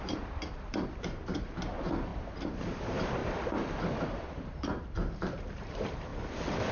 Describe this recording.
Small fishing village, Small pier, Sound of the waves, Zoom H6+ Rode NT4